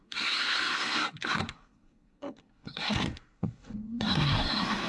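Cordless drill with a long extension bit running into wooden cabin siding in several short runs: about a second, a brief blip, another short run, then a longer run near the end.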